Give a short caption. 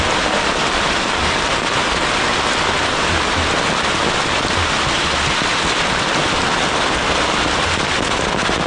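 Heavy rain falling steadily on leaves, puddles and the muddy ground.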